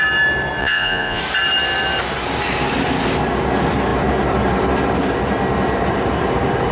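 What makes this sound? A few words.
crossing bell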